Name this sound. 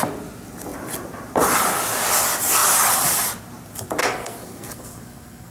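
spreader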